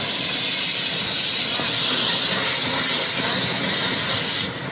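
Steady, loud hissing rush from a fire hose stream and the flames of a car-fire training prop being attacked by firefighters; the hiss drops off suddenly near the end.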